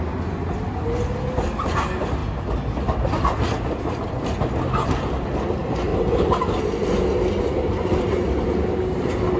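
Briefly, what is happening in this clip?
Hiroden 3950-series 'Green Liner' articulated tram passing close, with wheels clicking over the rail joints and a steady low whine and rumble.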